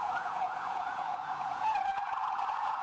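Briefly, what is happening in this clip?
Many police car sirens sounding at once, a dense fast warble throughout.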